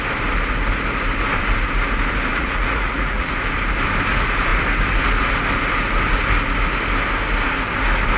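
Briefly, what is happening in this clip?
Steady rush of wind and road noise on a helmet-mounted GoPro while riding a Honda CBF500 motorcycle at road speed, with a low rumble underneath.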